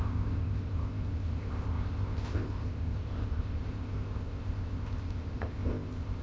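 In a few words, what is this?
boat engine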